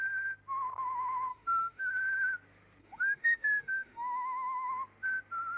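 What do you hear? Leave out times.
A person whistling a tune, one clear note at a time in short phrases with brief pauses, some notes sliding up into pitch. A faint steady hum runs underneath.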